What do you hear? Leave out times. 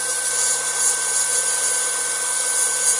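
Sandblasting: the blast gun in a sandblasting cabinet hisses steadily as abrasive grit scours the rust off a steel billhook blade, with a steady whine and low hum underneath.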